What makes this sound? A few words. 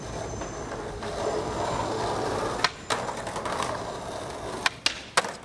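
skateboard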